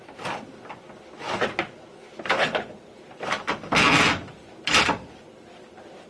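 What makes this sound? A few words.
sewer camera rod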